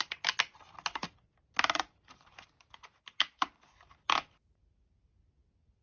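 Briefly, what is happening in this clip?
Paperboard ice-cream box torn open by hand along its perforated edge.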